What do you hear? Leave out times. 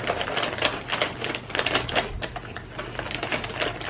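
Crinkly plastic snack-chip bag being handled and worked open by hand.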